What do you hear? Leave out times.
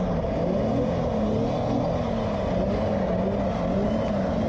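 Car engine revving up and down over and over as the car spins donuts on wet pavement, with the hiss of spinning tyres on the wet surface.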